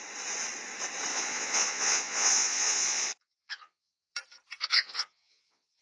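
A steady hiss that cuts off abruptly about three seconds in, followed by a few sharp metallic clicks as fingers lever up the ring-pull tab on a pet food can.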